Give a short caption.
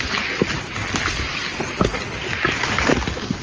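Footsteps pushing through dense undergrowth: leaves rustling and twigs snapping in irregular sharp cracks.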